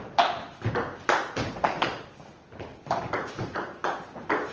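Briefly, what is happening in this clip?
Table tennis rally.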